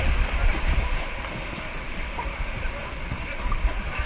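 Steady rushing of river whitewater, with wind buffeting the microphone in low rumbling gusts.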